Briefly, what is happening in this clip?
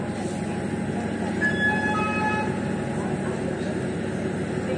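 Diesel engine of a DEMU power car running steadily at the platform.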